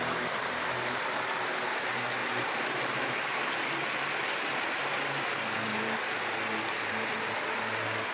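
A small forest stream spilling over rock in a little cascade: a steady rush of water.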